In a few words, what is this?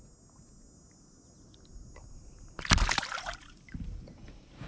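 fish splash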